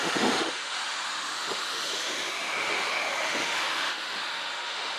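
Steady rushing wind noise buffeting the microphone, with a louder gust about half a second in.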